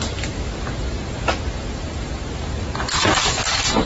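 A few faint clicks, then from about three seconds in a faint papery rustle as a picture book's pages are handled and turned.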